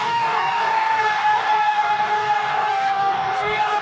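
Football commentator's long held goal cry: one sustained shouted note that rises at the start, then holds and sags slightly in pitch for about three and a half seconds, over steady crowd noise.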